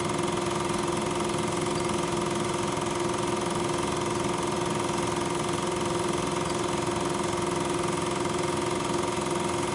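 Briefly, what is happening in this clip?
Film projector running.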